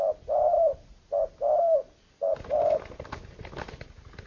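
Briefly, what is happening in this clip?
A dove cooing in repeated short phrases of low notes.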